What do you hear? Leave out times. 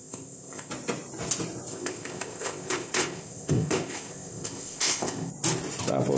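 Scattered sharp metallic clicks and knocks as a screwdriver drives the power supply's mounting screw into the steel computer case and the case is handled.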